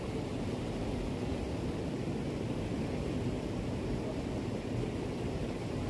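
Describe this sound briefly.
Rushing water of a small irrigation ditch swollen with muddy flood water, a steady, even rush.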